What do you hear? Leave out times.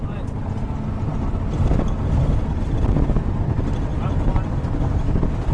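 Steady road and engine noise inside a moving car's cabin: a continuous low rumble of tyres and engine at highway speed.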